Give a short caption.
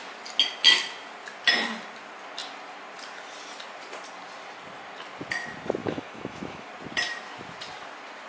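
Cutlery clinking and scraping against dishes during a meal.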